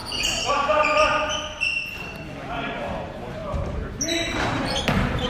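Live basketball play in a gym: sneakers squeaking sharply on the hardwood court, several ball bounces and knocks in the second half, and players calling out.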